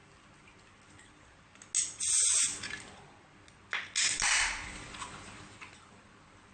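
Ring-pull aluminium can of carbonated Sting energy drink being opened in two stages: each time a sharp click of the tab, then a hiss of escaping gas, the second hiss longer and fading away.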